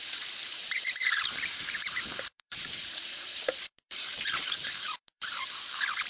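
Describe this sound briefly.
Water running from an outdoor wall tap and splashing onto concrete as tripe from a sacrificed animal is rinsed under it by hand.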